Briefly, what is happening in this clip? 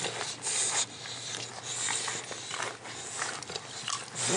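Young boxer puppies suckling at their mother, a steady run of irregular smacking and sucking clicks.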